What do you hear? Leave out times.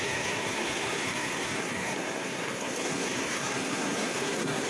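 Sea surf on a pebble and rock shore: small waves breaking and washing in over the stones.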